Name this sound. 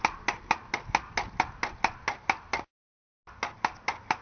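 pogo stick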